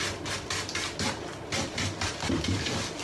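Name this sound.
paintbrush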